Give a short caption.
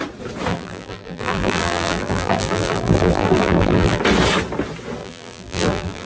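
Irregular rustling and handling noise close to the microphone, with scattered soft knocks: paper, fabric and body movement as the stole is carried over to the heat press.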